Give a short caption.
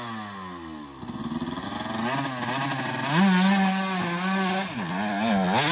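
Dirt bike engine revving hard on a steep hill climb.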